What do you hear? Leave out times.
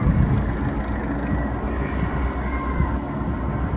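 Paramotor engine and propeller running steadily overhead, a continuous engine drone.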